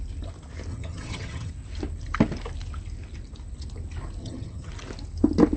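Wet squelching in soft mud as small fish are picked out by hand, with two short wet slaps, about two and a half seconds in and near the end, over a faint low hum.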